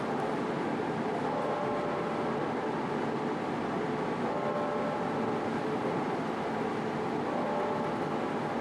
Muhlenberg College Hillel, West Chew Street, Allentown, PA, USA - Inside Moyer Hall
Bell tower from inside Moyer Hall